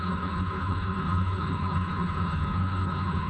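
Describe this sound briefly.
DJI Phantom quadcopter's electric motors and propellers whining steadily in a hover, heard from the GoPro mounted on the drone. The several tones drift slightly in pitch as the motors adjust.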